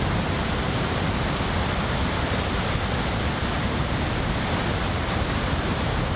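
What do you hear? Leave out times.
Steady rushing noise of a large waterfall's falling water, with wind buffeting the microphone.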